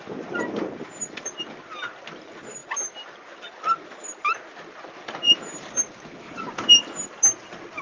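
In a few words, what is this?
paddle boat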